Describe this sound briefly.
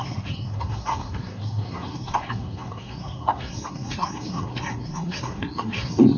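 Birds chirping: a dense run of short, high, falling chirps.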